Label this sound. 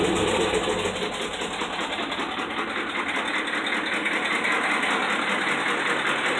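truck engine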